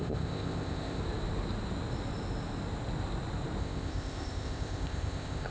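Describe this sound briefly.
Insects buzzing from the riverbank in stretches that come and go, high and thin, over a steady low rumble of wind and water at the microphone.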